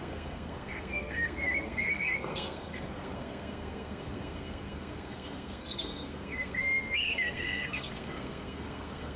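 A songbird sings two phrases, each a run of clear notes ending or broken by short high twittering sweeps. A steady low background rumble runs underneath.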